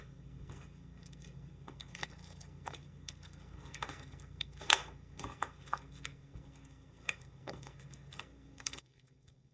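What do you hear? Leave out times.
Homemade borax slime with glitter and confetti mixed in, squeezed and folded by hand: wet, sticky clicks and pops come irregularly, with a few louder pops, over a steady low hum.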